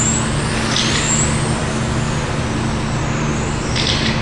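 Electric 1/10-scale RC touring cars racing on a carpet track: high-pitched motor whine rising and falling as the cars speed up and slow, with short hissing passes about a second in and near the end, over a steady low hum.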